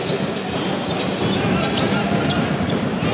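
Live basketball game sound in an arena: a ball bouncing on the hardwood court over a steady crowd murmur.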